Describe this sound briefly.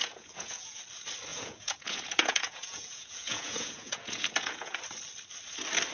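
Steel shovels scraping and scooping gravelly sand in repeated strokes, with stones clinking, as the sand is sieved by hand.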